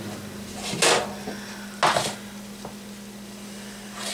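Two sharp metal clunks about a second apart as a metal loaf pan is taken out of a countertop air fryer oven, the first the louder. A steady low hum runs underneath.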